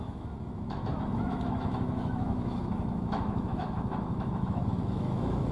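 Vehicle engines running steadily with a low rumble that grows a little louder about half a second in.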